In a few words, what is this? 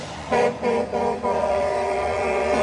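truck horn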